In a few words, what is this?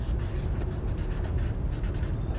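touchscreen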